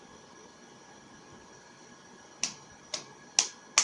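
Four sharp slaps of hands striking each other in the second half, about half a second apart, over a faint steady hiss with a thin high tone.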